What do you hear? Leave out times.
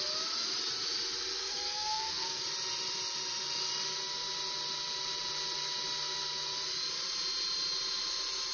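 Sailboat's rebuilt electric inboard motor spinning up on its first test run.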